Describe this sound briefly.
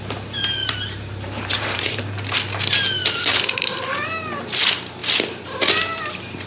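Ragdoll kittens mewing: many short, high, rising-and-falling meows, some in quick runs of two or three. Scattered clicks and rustles from the kittens' play are mixed in with them.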